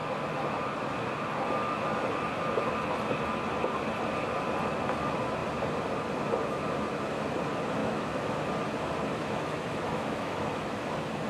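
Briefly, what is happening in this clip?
Subway-station escalator running while riding down it.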